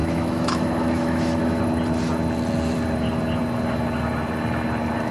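A steady mechanical drone with a constant low hum that does not change in pitch, and a brief high chirp about half a second in.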